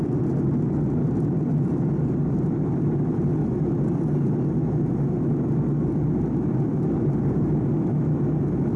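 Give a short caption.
A Fokker 70's rear-mounted Rolls-Royce Tay turbofan running steadily in flight, heard from inside the cabin next to the engine: an even, deep drone with no change in pitch or level.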